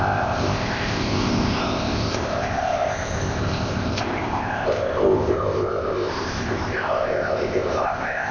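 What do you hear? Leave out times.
Electric short course RC trucks racing on a dirt track, their motors whining up and down in pitch as they accelerate and brake. Indistinct voices talk over them, with a steady low hum underneath.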